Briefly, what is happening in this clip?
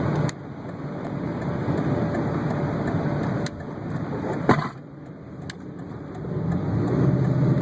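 Steady rushing storm noise of wind and rain with a vehicle running, under a low steady hum. It breaks off and resumes a few times.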